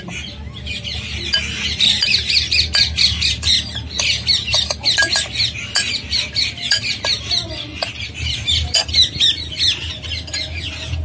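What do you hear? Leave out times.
Birds chirping and squawking in a dense, rapid chatter, with many short sharp clicks scattered through it.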